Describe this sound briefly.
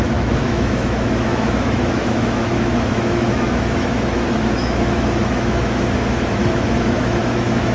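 Steady hum inside an MTR Tung Chung Line CAF train car, mainly the air-conditioning fans, with a few fixed low tones and no change in pitch or speed.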